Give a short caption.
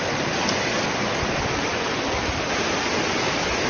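Small mountain stream cascading over rocks in a little waterfall: a steady rush of falling water.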